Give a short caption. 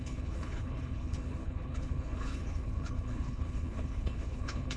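Coach bus engine running steadily, heard from inside the passenger cabin as a low rumble with a constant hum, with occasional light clicks and knocks.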